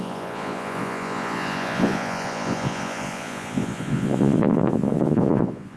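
Wind gusting hard on the microphone, a loud rumbling buffet for about a second and a half near the end that cuts off suddenly. Under it runs a faint, steady engine drone.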